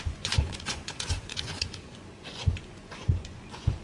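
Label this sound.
flashlight tail cap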